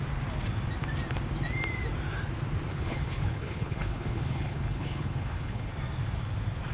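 Steady low outdoor rumble with a few faint short chirps, one about one and a half seconds in and thin high ones near the end.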